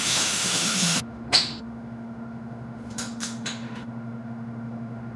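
Bathroom sink tap running for just over a second, then shut off, followed by a few faint short clicks and splashes, with a steady low hum underneath.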